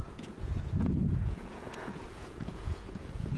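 Wind buffeting the handheld camera's microphone in uneven low gusts, loudest about half a second in.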